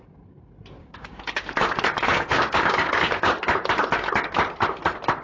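A group of people clapping their hands close to the microphone, starting about half a second in, quickly building to loud, fast, uneven clapping that stops suddenly near the end.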